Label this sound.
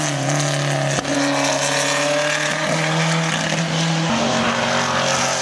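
race car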